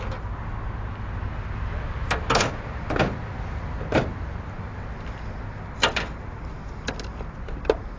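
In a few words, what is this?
knocks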